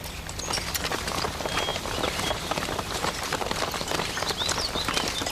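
Footsteps of a group of soldiers hurrying over grass and dirt: a dense, soft patter of many steps with light clicks and rattles, thickening about half a second in.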